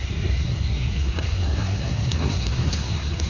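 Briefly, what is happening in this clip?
Portable butane camping stove burning steadily under a pot at a rolling boil: a steady low rumble, with a few light clicks.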